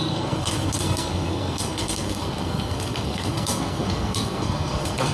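Tempering spices frying in hot oil in a small pan: irregular crackles and pops from mustard seeds, urad dal, shallots, dried red chillies and curry leaves, over a low steady hum.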